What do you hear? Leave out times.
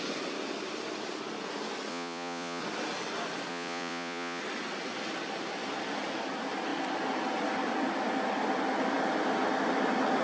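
Heavy Scania tractor-trailer trucks hauling heavy equipment on lowboy trailers pass one after another, their diesel engines running steadily with tyre noise.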